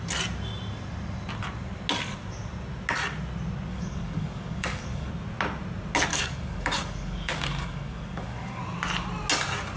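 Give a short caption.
Metal spoon stirring ground coconut paste into a thick curry in a stainless steel frying pan. It scrapes the pan and knocks it with sharp, irregular clicks.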